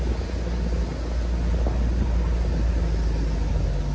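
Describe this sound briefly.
Mitsubishi Delica D:5's four-cylinder clean-diesel engine running under way, over a deep, steady road rumble.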